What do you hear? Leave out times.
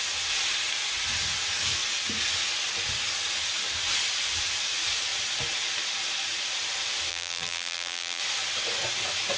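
Chicken, mushrooms and freshly added bell peppers sizzling steadily on high heat in a cast-iron skillet. A wooden spoon stirs and scrapes through them now and then.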